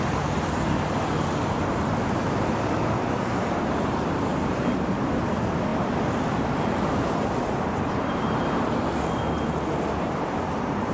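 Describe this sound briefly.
Busy city street ambience: a steady wash of traffic noise from cars.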